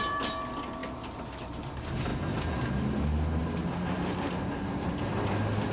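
Philadelphia Nearside streetcar 6618 pulling away under power: a few clicks near the start, then the traction motors' whine rising in pitch as the car picks up speed.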